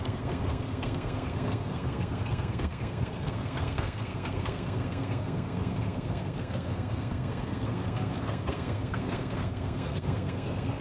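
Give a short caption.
Diesel engine of a TU4 narrow-gauge locomotive running steadily under way, a constant low drone heard from inside the cab, mixed with the running noise of wheels on rail.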